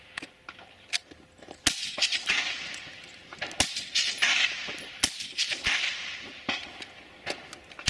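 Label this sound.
gunfire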